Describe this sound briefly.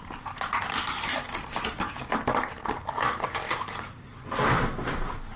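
Hands unboxing and handling trading cards and their packaging: irregular rustling and crinkling with scattered sharp clicks and taps.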